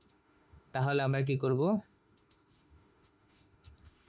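A few faint, sharp computer-mouse clicks, one near the start and a quick cluster between about two and three seconds in, as spreadsheet cells are selected and pasted.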